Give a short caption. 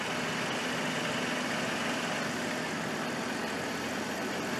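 Car engine just started.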